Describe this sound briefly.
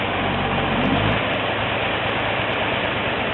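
Heavy machinery engines running, in three separate clips. First a JCB tracked excavator's engine runs steadily.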